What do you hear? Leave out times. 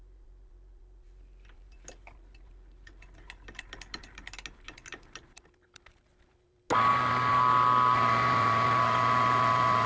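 Metal lathe running with a boring bar cutting the bore of a spinning steel wheel.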